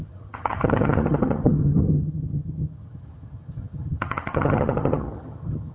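Two bursts of rapid automatic gunfire, each about a second long and about three and a half seconds apart. A deep rumble follows right after the first burst.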